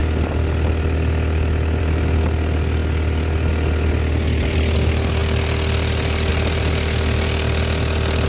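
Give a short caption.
Harbor Freight 459cc single-cylinder engine driving a jon boat's long-shaft mud motor, running steadily under way.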